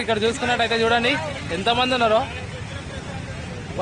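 Men talking over a steady background of road traffic and crowd noise; the talk stops about two and a half seconds in, leaving the traffic noise.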